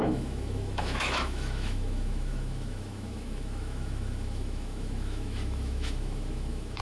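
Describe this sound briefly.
A steady low hum.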